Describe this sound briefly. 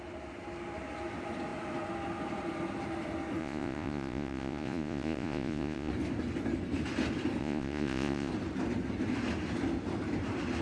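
Freight train hauled by a Bombardier TRAXX F140 AC1 electric locomotive (DB Cargo class 185) approaching and passing.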